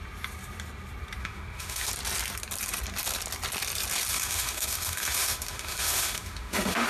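Clear plastic bag crinkling as a device is slid out of it, after a few light clicks from handling a cable. The loudest crumple comes about six and a half seconds in.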